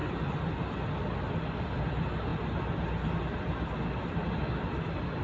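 Steady, unbroken rumbling noise, heaviest in the low end, with a hiss over it and no distinct events.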